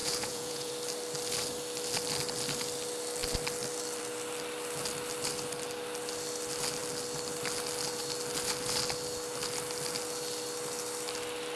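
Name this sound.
vacuum cleaner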